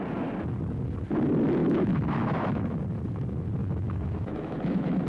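Naval gunfire during a shore bombardment: a sudden loud boom about a second in, within a continuous low rumble that swells again near the end.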